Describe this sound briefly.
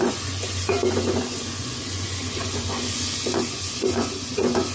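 Onions, spices and raw chicken frying in an aluminium pot with a steady sizzle, while a slotted spatula scrapes and knocks against the pot as the mixture is stirred.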